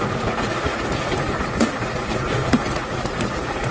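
A pot of vegetable soup simmering with a steady bubbling hiss, with two or three light clicks of a metal spatula against the aluminium pot.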